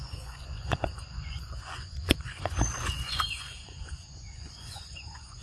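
Outdoor ambience: scattered light clicks and crackles from dry leaf litter as macaque monkeys move about and handle fruit, the sharpest click about two seconds in, over a low rumble. A few faint high chirps sound around the middle.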